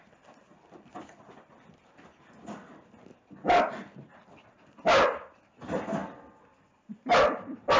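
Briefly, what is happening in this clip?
Dogs barking in play.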